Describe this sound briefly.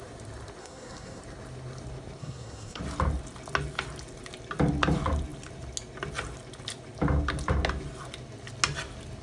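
A frying pan of sautéed bottle gourd being worked at the stove.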